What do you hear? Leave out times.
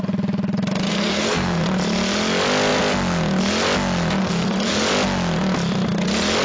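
Small single-cylinder clone engine running through its newly built exhaust pipe, holding a steady note.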